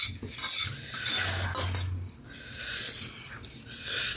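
Forks and spoons scraping and clinking against dinner plates as noodles are eaten, in several short, irregular strokes.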